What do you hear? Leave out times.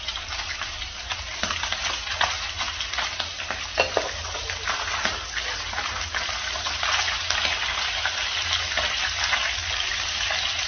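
Fish steaks shallow-frying in hot oil in a pan.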